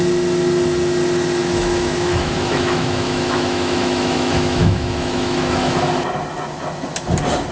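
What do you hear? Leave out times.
Steady mechanical hum with a constant pitch inside a racing yacht's cabin.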